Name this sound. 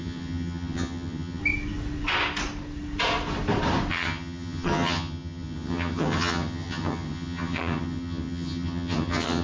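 knocks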